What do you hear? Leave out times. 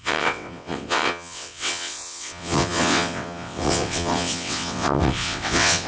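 Cooking prep sounds: irregular knocks and clinks, a few of them ringing briefly, with water splashing now and then.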